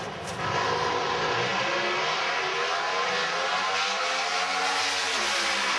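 Drag racing engines at full throttle down the strip. A loud, steady engine noise starts about half a second in, and its pitch sweeps and then falls as the vehicles pass.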